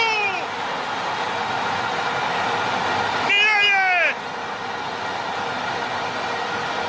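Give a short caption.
A football commentator calling a goal in excited bursts over the steady noise of a stadium crowd.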